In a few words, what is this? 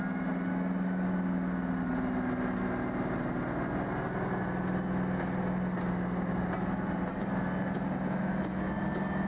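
diesel locomotive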